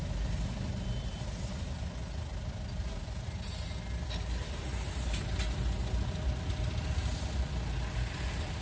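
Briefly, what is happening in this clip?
Engine and road rumble of a moving vehicle heard from inside its cab, steady and low.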